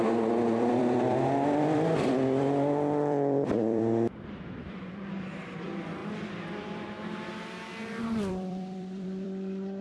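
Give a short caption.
Rally cars on a tarmac special stage, their engines revving hard and dropping in pitch through gear changes.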